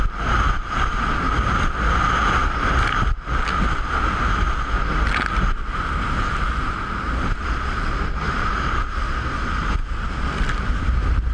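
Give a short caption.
Jet ski engine running at speed, with many short thumps throughout.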